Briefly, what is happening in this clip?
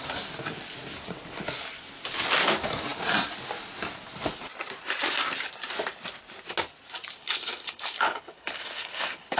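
Unboxing a printer: the cardboard box flaps are opened and plastic packaging bags crinkle and rustle, with irregular crackles throughout.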